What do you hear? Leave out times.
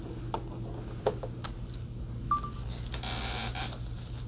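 Small handling noises from working with tools and strips of tape: scattered light clicks and scrapes.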